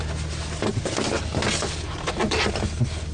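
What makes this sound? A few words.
vinyl wrap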